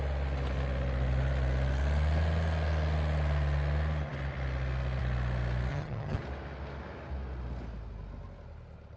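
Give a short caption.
Diesel engines of a JCB 3DX backhoe loader and a Mahindra 475 DI tractor running steadily.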